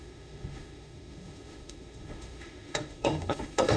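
A serving spoon knocking and scraping against the cooking pot a few times near the end, as stewed potatoes and meat are scooped. Before that, only faint stirring in the stew.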